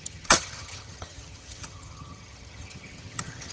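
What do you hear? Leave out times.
A blade chopping into the charred husk of a fire-roasted tender coconut to break it open.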